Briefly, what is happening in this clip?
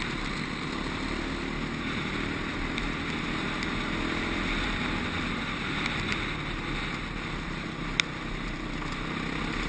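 Dirt bike engine running steadily under way, heard through heavy wind rush on a helmet camera.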